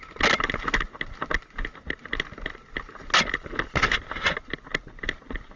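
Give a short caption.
Running footsteps and gear clatter heard close on a head-mounted camera as the wearer sprints through woodland undergrowth, an uneven stream of thuds and rattles.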